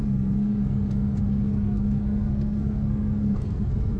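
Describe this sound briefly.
Porsche 991.2 911 GT3 Touring's naturally aspirated flat-six cruising at steady revs over a low road and tyre rumble.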